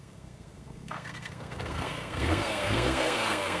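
Motorcycle engine starting about a second in, then revved, its pitch rising and falling as the throttle is blipped.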